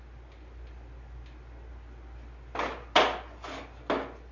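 Four sharp clicks about half a second apart, starting a little under three seconds in, from a hot glue gun being handled while glue is put on a silk flower stem.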